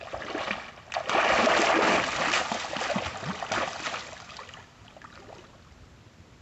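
Water splashing and sloshing at the water's edge. It rises about a second in, is loudest for a second or so, and dies away around five seconds in.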